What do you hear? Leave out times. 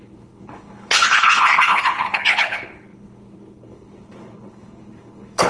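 Young Indian ringneck parakeet chattering.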